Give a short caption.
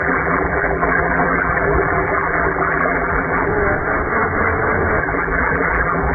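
1/10-scale RC rock crawler's motor and gears running steadily with a fast rattling, its tyres spinning and scrabbling on loose gravel and dirt as it struggles up a slope.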